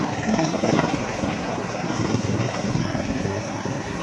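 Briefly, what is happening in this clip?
Mil Mi-35 helicopter's twin turboshaft engines and rotors running steadily and loud, with its rotors turning.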